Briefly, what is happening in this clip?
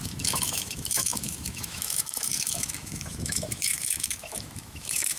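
Wind rumbling on the microphone, with irregular crackling and rustling from handling.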